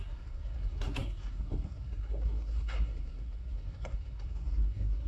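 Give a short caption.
Scattered rustles, scrapes and clicks of gloved hands working inside a truck door behind its plastic vapor barrier.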